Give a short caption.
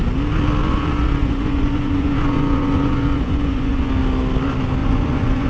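Motorcycle engine running steadily as the bike cruises, with wind noise on the microphone.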